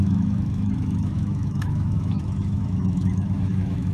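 Steady low mechanical hum of constant pitch, like an idling engine, with one sharp click about two seconds in.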